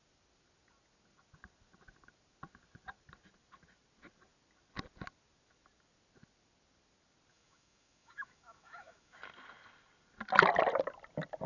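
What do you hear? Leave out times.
Sea water sloshing and slapping around a stand-up paddleboard, with scattered knocks of the paddle and board.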